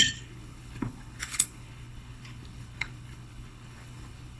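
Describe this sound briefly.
Occasional light clinks and taps of cutlery and plates during a meal.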